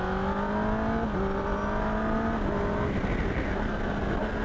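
Kawasaki ZX-10R's inline-four engine accelerating through the gears: its pitch climbs, drops back at an upshift a little over a second in, climbs again and drops at a second upshift about two and a half seconds in, then settles into a steadier note with rising wind rush.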